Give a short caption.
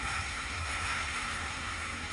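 Motorcycle riding at steady speed: wind rushing over the rider-mounted camera, with the engine running steadily underneath.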